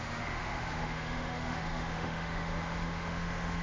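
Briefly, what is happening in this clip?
Porsche 944 Spec race car's 2.5-litre four-cylinder engine running hard at racing speed, heard onboard.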